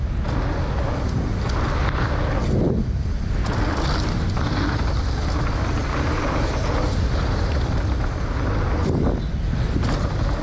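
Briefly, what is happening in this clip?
Wind rushing over an action camera's microphone, over the rumble and rattle of mountain bike tyres rolling fast down a dirt trail. The noise dips briefly a few times.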